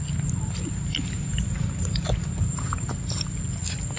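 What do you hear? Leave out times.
A macaque biting into and chewing a ripe mango: faint, irregular wet smacks and clicks of eating, over a low steady background hum.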